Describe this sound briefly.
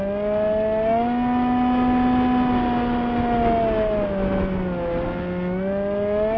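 Radio-controlled model airplane's motor and propeller heard from a camera on board: a steady hum whose pitch drops and rises several times with the throttle, over a rush of wind.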